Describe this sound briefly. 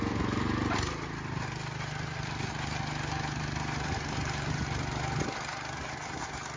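WEIMA WM500 walk-behind tractor engine running steadily under plowing load in heavy clay soil. Its engine note shifts several times.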